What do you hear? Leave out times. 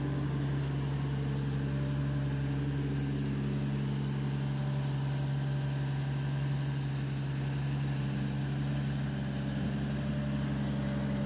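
Grimme Maxtron 620 self-propelled sugar beet harvester running while harvesting: a steady, loud engine drone with machinery hum.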